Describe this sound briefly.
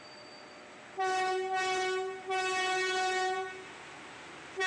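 Horn of a WAP7 electric locomotive sounding in two sets of three loud blasts, two short and one longer each time, every blast one steady note. A steady hum fills the gaps between the blasts.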